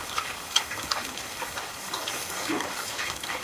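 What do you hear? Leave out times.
Pig eating.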